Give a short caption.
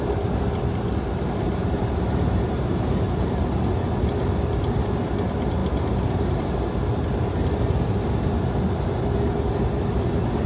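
Semi-truck cruising at highway speed, heard from inside the cab: a steady drone of engine and tyre noise with a steady hum over it.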